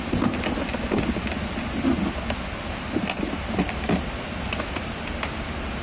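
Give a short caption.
Screwdriver and hard plastic body panels of a children's ride-on electric car being handled and fitted: irregular clicks and knocks of plastic and metal.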